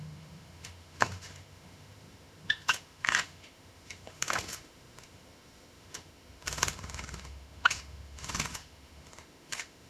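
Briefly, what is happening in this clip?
A sakura Java sparrow bathing in a shallow dish of water.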